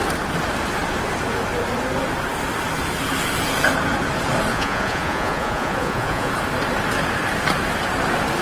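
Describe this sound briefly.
Steady rushing noise of a line of road racing bicycles passing through a corner, their tyres and drivetrains on the paved street, with a few faint clicks.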